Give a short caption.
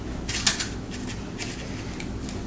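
Metal spoons scraping and clinking against a mixing bowl and a metal cupcake tin as cake batter is spooned into paper liners. A few sharper clinks stand out.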